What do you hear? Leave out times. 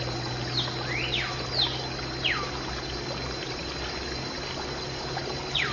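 A thin stream of water trickling and pouring from a small plastic tube onto a toy tractor, splashing off it onto the board beneath. Birds chirp now and then, a few short calls at a time.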